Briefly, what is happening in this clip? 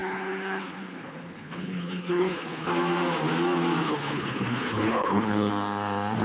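Opel Astra rally car's engine revving hard as it passes and pulls away, the pitch climbing steadily through a gear and dropping sharply at each change.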